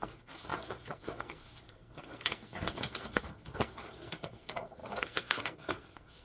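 Irregular rustling, crinkling and soft taps of fabric cuts and a paper quilt pattern being handled.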